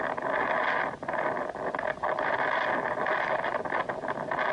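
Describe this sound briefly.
Strong gusty wind, a rushing noise that swells and dips as the gusts come and go.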